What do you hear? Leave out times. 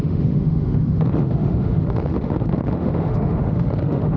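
Motorcycle engine running under way, with heavy wind noise on the microphone.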